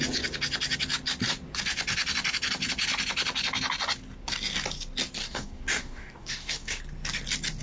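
Fine sandpaper rubbing quickly back and forth over a small metal carburetor slide, buffing off carbon deposits that the mechanic suspects make it stick and cause stalling. The strokes come thick and fast for about four seconds, then thin out to scattered single strokes.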